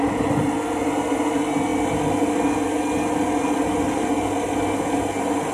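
Front-loading washing machine running with a steady hum through a spin cycle upset by excess suds, its drum packed with foam.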